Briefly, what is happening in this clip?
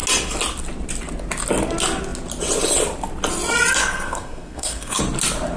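Close-up eating sounds: a person chewing mouthfuls of Maggi noodles and macaroni, with many short, sharp clicks from a metal spoon and the mouth at irregular moments.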